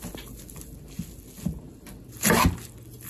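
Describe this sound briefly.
Hands in a thin plastic glove mixing seasoned greens in a bowl.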